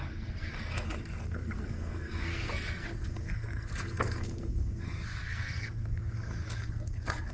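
Light water sloshing and small splashes around anglers wading in shallow bay water, over a low steady hum.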